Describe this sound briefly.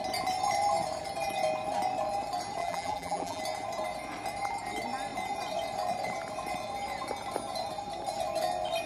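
A bell on a grazing sheep's neck, ringing and clanking without a break as the sheep moves its head to feed.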